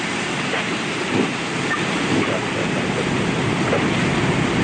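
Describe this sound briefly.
Fire hose streams spraying water with a steady rushing hiss over the low running of fire apparatus.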